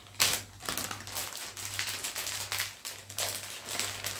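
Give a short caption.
A small kitchen appliance motor, such as a food processor or grinder, running over a dense, rapid rattle of hard bits.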